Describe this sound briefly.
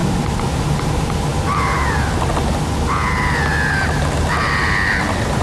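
Swans calling.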